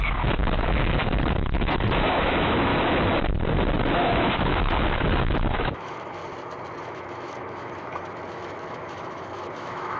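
Steady noise of a car on the move, picked up by dashcams: loud and deep for about six seconds, then cutting suddenly to a quieter road noise that swells slightly near the end.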